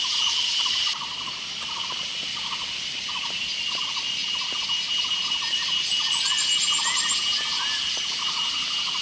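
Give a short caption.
Evening insect chorus: a steady high shrilling.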